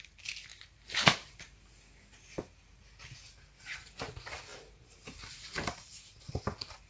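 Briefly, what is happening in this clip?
Crackly rustling and crinkling of snack packaging being handled.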